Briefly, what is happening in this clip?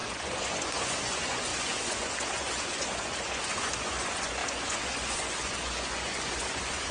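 Hot oil sizzling steadily as chunks of meat deep-fry in a huge cauldron, with a low rumble underneath.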